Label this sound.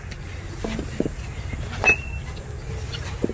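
baseball bat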